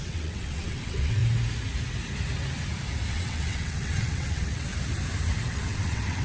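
Steady low outdoor background rumble, swelling briefly about one and a half seconds in.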